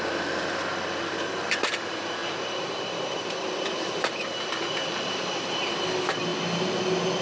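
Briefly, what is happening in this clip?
Four turbofan engines of a Boeing 747-400F spooling up for takeoff.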